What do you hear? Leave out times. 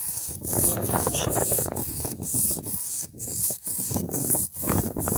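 Steel butter-knife blade being stroked rapidly back and forth across a wet whetstone lubricated with an oil-and-water mix, a continuous run of gritty rubbing strokes. This is rough sharpening to set the edge profile.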